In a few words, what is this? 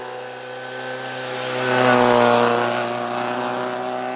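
race car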